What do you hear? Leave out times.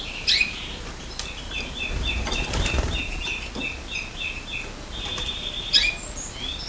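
A small caged songbird chirping and twittering in quick runs of short high calls.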